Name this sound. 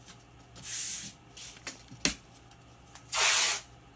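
tape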